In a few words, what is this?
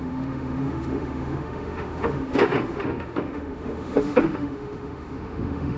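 excavator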